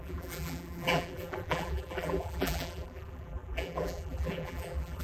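A few short clicks and scrapes of hands working wires and hardware inside an electrical box, over a steady low hum.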